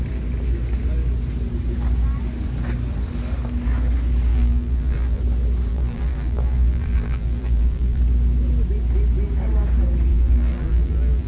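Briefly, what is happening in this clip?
Store room tone: a steady low hum with faint, irregular short high-pitched chirps and squeaks over it.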